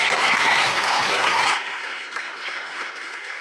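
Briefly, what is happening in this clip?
Audience applauding.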